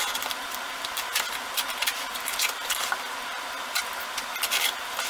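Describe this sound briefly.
Scissors slitting the packing tape on a cardboard shipping box: a run of sharp clicks and scratchy scraping.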